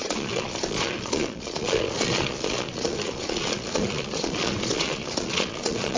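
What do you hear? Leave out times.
Hand-operated plastic food chopper working, its blades chopping red onion in the bowl.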